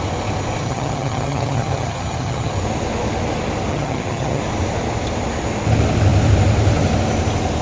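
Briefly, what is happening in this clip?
Vehicle engines idling and running.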